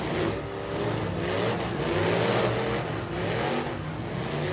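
Several demolition-derby V8 engines revving hard, their pitch rising again and again and overlapping as the cars ram and push against each other.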